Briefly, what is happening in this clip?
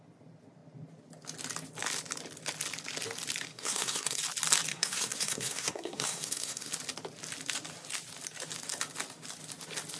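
Plastic cling film and food wrappers crinkling and tearing as hands handle them.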